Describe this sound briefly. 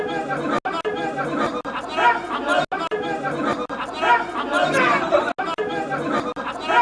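A crowd of men talking and shouting over one another at once, an agitated hubbub from a scuffle breaking out among supporters.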